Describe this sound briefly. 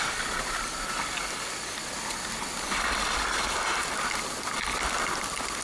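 Skis sliding and scraping over snow.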